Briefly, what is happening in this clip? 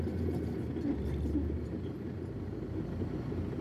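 Heavy diesel engines of a crawler bulldozer and a Hitachi excavator running under load.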